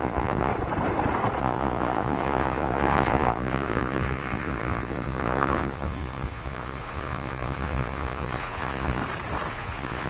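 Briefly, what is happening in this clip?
Tracked hydraulic pile driver ramming a steel I-beam solar post into sand.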